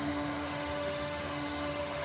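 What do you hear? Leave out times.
Liebherr 746 crawler dozer's diesel engine running under load, growing louder as the machine comes closer.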